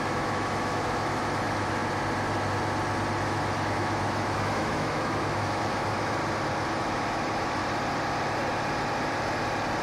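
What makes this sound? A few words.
fire truck pump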